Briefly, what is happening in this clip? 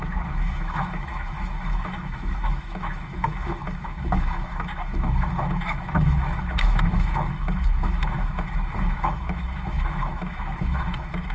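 Water rushing and splashing along the hull of an outrigger canoe under paddle, with paddle blades dipping in, and wind buffeting the microphone as a low rumble.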